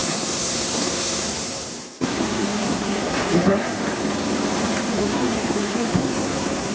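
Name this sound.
machinery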